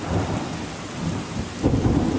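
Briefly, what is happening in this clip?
Thunderstorm.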